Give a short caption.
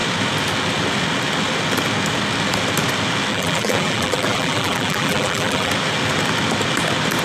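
Irregular keystrokes of someone typing on a computer keyboard, scattered soft clicks over a steady hiss.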